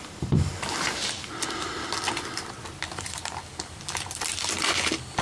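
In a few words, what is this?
plastic wrap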